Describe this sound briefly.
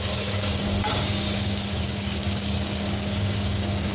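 Garlic sizzling in hot fat in a frying pan.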